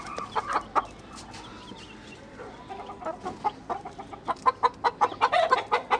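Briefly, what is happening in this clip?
A broody hen and her chicks calling.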